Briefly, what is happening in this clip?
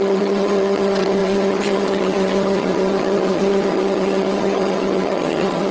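A Liebherr crane's engine and hydraulics running steadily under load as it lifts a heavy steel coil, heard from inside the cab.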